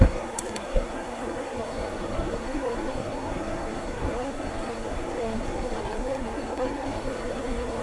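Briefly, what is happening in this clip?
Vacuum cleaner motor running with a steady hum.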